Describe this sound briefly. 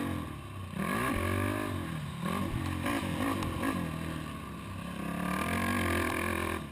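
Yamaha YFZ 450R quad's single-cylinder four-stroke engine heard on board, revving hard and easing off again and again as the rider works through the gears. Scattered knocks and rattles come from the machine over rough ground.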